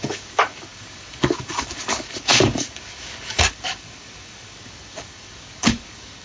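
A cardboard box being handled and held up by hand: scattered taps, bumps and rubs, the loudest about two and a half seconds in.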